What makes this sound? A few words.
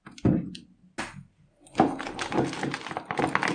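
soap pump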